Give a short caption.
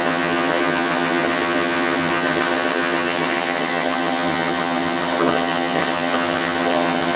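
Peugeot 307's 1.6 16-valve four-cylinder petrol engine idling steadily, with the newly fitted auxiliary belt driving the alternator and other pulleys.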